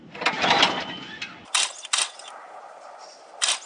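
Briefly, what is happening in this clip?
Countyline log splitter's engine being hand-started: a few rough pulls and a string of sharp clicks.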